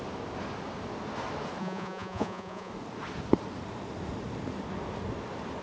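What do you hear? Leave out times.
Steady wash of the sea against the rocks with wind on the microphone.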